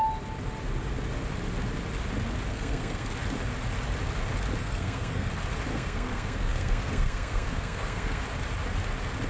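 Heavy rain on a moving car, heard inside the cabin: a steady hiss of rain on the roof and windscreen over low road and tyre noise. A short click comes right at the start.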